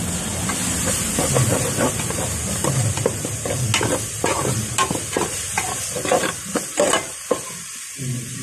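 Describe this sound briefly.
Metal spatula scraping and clinking against the bottom of an aluminium pot while a lemongrass and prahok paste is roasted, over a steady sizzle. The sharp scrapes come irregularly.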